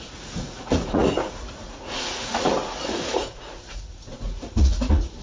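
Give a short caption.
Cardboard shipping box being opened and handled by hand: flaps pulled open and the pulp packing tray and wrapped parts inside moved about, a run of knocks, scrapes and rustles.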